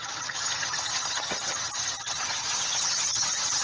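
Chopped shallots, garlic, ginger, green chillies and curry leaves sizzling in hot coconut oil in a frying pan as a wooden spoon stirs them. The sizzle is steady and grows louder in the last second or so.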